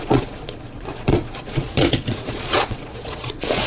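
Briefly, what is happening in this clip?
Utility knife slitting the packing tape on a small cardboard box, with scattered sharp clicks and scrapes of blade and cardboard.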